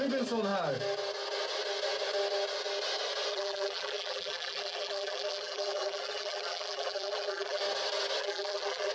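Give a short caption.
Spirit box sweeping through radio frequencies, giving steady static from its small speaker.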